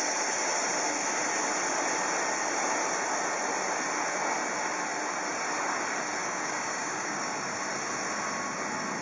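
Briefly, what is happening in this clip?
Boeing 777-200LR's twin GE90 turbofans at takeoff thrust during the takeoff roll.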